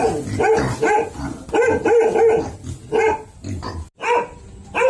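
A dog barking repeatedly in short barks.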